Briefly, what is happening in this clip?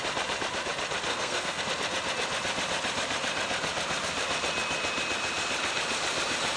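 Kaman K-MAX intermeshing twin-rotor helicopter hover-taxiing.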